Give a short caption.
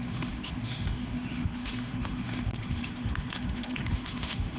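A sheet of notebook paper rustling and crackling in short, irregular bits as it is folded and its creases pressed down by hand, over a steady low hum.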